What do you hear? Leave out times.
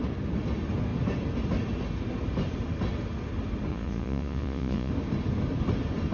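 Train hauled by two DSB Siemens Vectron electric locomotives with six Intercity coaches rolling past, running into the station.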